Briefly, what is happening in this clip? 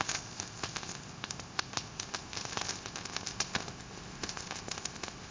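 Small fire crackling in a bundle of dry grass stalks.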